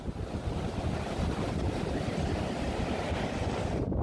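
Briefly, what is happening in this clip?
Rough sea waves surging and breaking over rocks, with wind buffeting the microphone.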